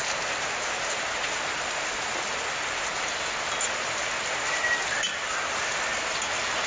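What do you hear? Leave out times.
Thick fish curry sizzling steadily in an aluminium kadai as a metal spatula stirs it, with a few light clicks of the spatula against the pan.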